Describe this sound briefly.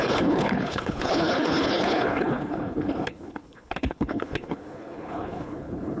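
Wind rushing over a rope jumper's body-mounted camera microphone.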